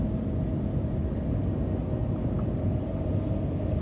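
Cabin noise of the Shanghai maglev train running along its guideway: a steady low rumble with a faint steady hum.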